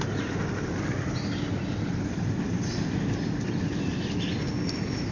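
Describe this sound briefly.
Small birds chirping faintly a few times in woodland over a steady low outdoor noise, with the walker's footsteps on a muddy trail.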